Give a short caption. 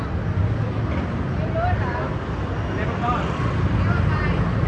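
Street ambience of motor scooters and cars riding past with a steady low engine rumble, and passers-by talking in the background.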